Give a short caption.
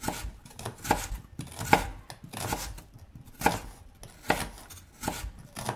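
Kitchen knife slicing a red onion on a plastic cutting board.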